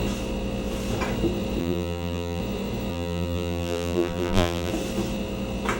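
A steady electrical hum with several fixed tones starts abruptly and runs on, with a couple of light knocks, one about half a second in and one a little past the middle.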